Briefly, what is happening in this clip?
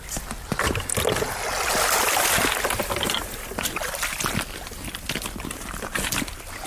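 Shallow seawater sloshing and trickling among rocks.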